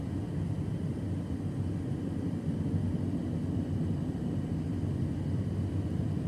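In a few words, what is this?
car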